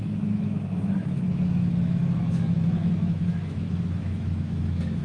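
A steady low rumble like a running motor vehicle.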